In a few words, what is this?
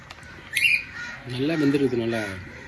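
human hum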